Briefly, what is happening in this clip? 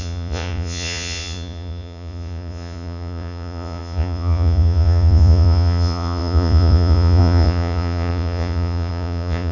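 Indian Railways passenger coach running on the track, heard from an open doorway: a steady rumble of wheels on rail under a thin, steady wheel squeal as the train takes a curve.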